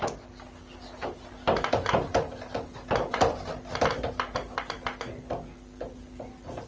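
Whiteboard eraser wiping the board in a quick series of rubbing strokes, which die away about two-thirds of the way through, over a faint steady hum.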